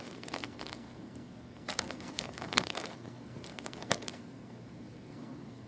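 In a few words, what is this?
plastic bottle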